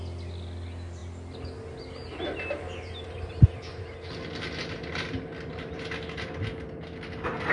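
A few faint bird chirps in the first half, and one short soft knock a little before the middle. Then comes a soft, scratchy rustling as a moist dal-and-onion filling is stirred with a spoon and worked by hand in a steel plate.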